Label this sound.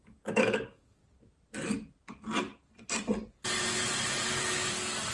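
bandsaw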